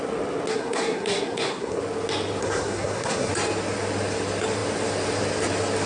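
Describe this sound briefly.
A steel spoon stirs and scrapes grated radish frying in an aluminium kadai.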